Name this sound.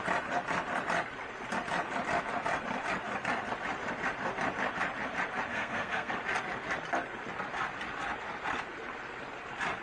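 woodworking tool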